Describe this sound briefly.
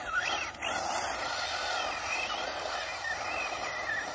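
Radio-controlled buggy's motor whining, rising and falling in pitch again and again as it accelerates, brakes and passes on asphalt.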